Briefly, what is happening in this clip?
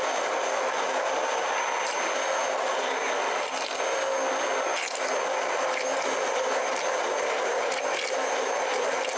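Stick blender running steadily, puréeing tofu and water in a stainless steel bowl into a creamy yoghurt-like consistency.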